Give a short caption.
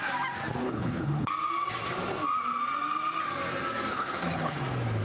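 Car tyres squealing on asphalt in two long screeches over a revving engine.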